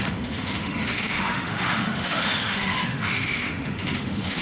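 Bicycle freewheel ratchet on a chain-driven axle ticking softly in short runs, about once a second, as the lever chain rocks the sprocket up and down, over a low steady hum.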